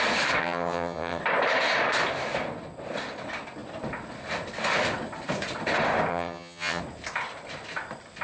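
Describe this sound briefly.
Corrugated steel roofing sheets being slid and dragged across the roof frame, scraping and rattling, with many clanks and knocks on the sheet metal.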